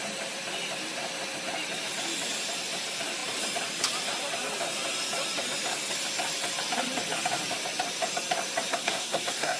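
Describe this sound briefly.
Running cable extrusion line machinery: an even mechanical hiss with a faint steady hum.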